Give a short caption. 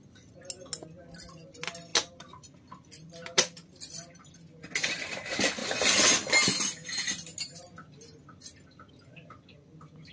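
Miniature stainless-steel toy kitchen utensils clinking and tapping against each other as they are handled, including a tiny spice box's cups and a small ladle. Sharp, separate clinks are scattered throughout.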